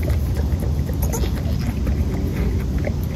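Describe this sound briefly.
Goats moving close by: many soft clicks and rustles over a low, steady rumble.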